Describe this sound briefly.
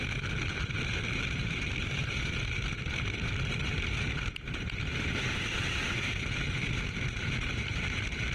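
Steady rush of freefall wind over a skydiver's camera microphone.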